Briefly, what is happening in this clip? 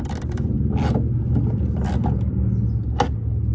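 Socket wrench tightening a nut on a metal earth point.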